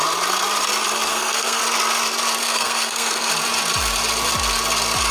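Electric countertop blender switched on and running steadily, mixing chocolate drink powder with water. A low pulsing joins in about four seconds in, repeating slightly under twice a second.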